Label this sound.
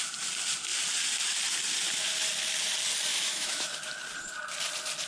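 rustling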